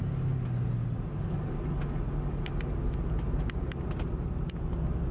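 Inside the cab of a 1970 Chevrolet K10 pickup on the move: its fuel-injected 350 cubic-inch GM crate V8 runs steadily under road noise. A few short, sharp ticks come in the middle.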